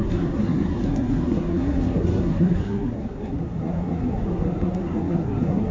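Maruti Suzuki Swift running at highway speed, heard from inside the car: a steady low rumble of tyres on the road and engine.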